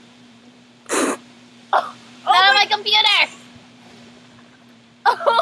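Teenage girls' wordless disgusted reactions to tasting pureed peas baby food: a sharp breathy burst about half a second in, then high wavering groans, and short laughs near the end. A faint steady low hum runs underneath.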